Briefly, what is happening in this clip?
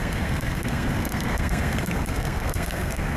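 Teepee-stacked wood bonfire crackling, with frequent sharp, irregular pops and snaps over a low steady rumble.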